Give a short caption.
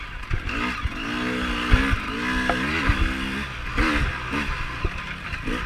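Off-road dirt bike engines revving up and down in short bursts during a trail crash.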